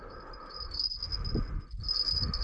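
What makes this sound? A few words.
breathing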